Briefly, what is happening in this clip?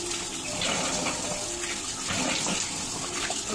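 Bathroom sink tap running, the stream splashing over hands being washed and into the basin.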